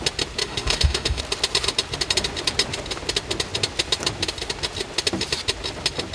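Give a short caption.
Heavy rain drumming steadily on a car roof, a dense, even patter.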